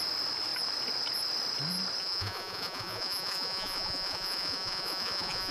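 Crickets singing: one steady, high-pitched trill that runs without a break.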